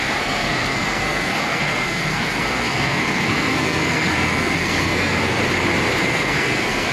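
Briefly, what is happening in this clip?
Conveyor belts carrying shredded aluminium scrap running steadily, a continuous mechanical rumble and rattle with a steady high whine over it.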